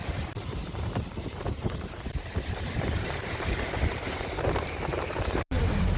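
Steady rain with wind buffeting the microphone as a low rumble. The sound cuts out for an instant near the end and comes back louder.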